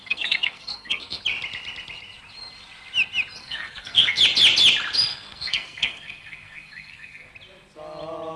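Small birds chirping and twittering in quick, short notes, busiest around the middle. Near the end a man's voice comes in on a held sung note.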